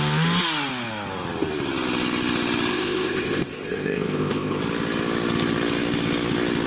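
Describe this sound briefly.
Two-stroke chainsaw running at high revs, cutting wood.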